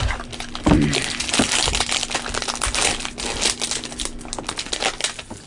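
Plastic cello and foil trading-card pack wrappers crinkling as the packs are handled and opened, with a knock about half a second in. The crinkling is densest through the middle and thins out near the end.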